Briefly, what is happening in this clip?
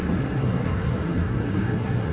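Amtrak ACS-64 electric locomotive pulling a passenger train out of the station, with a steady high electrical whine and a whine rising in pitch as it picks up speed.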